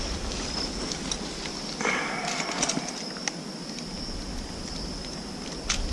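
Scattered small clicks and a short rustle from a fish being handled on a muddy bank with a lip-grip tool, over a steady high-pitched whine; louder low handling noise starts near the end.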